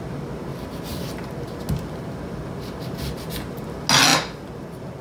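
Serrated kitchen knife cutting into a whole lemon's rind: mostly faint, with one short, loud rasp about four seconds in.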